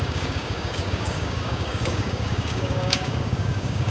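Motorbike engine running steadily at low speed, a low, evenly pulsing drone.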